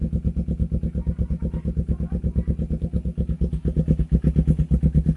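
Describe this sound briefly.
Kawasaki Ninja 250R's carbureted parallel-twin engine idling through a short aftermarket slip-on muffler.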